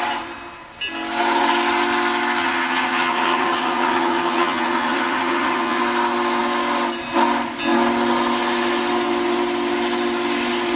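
Steam whistle of the QJ-class 2-10-2 steam locomotive #6988 blowing long blasts as it approaches: a steady chord of several notes. It breaks off briefly about a second in and again after about seven seconds, over a steady hiss of steam.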